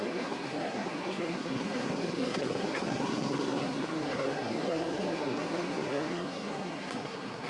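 Steady low rushing background noise that swells a little in the middle and eases off, with a couple of faint clicks; no monkey cries are heard.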